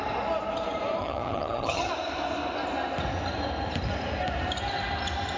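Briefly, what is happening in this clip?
Live basketball game in a large echoing gym: the ball bouncing on the hardwood court, with players' voices.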